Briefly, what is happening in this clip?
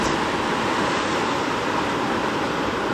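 Sea surf washing against the rocky shore.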